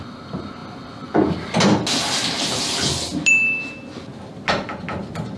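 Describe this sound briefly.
Kitchen cooking sounds.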